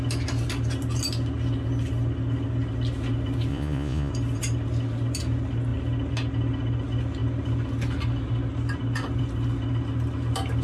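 Scattered clicks and clinks of small metal bench-grinder parts (brackets, screws and washers) being handled, bunching up near the end as a bracket is held against the grinder's wheel guard, over a steady low background hum.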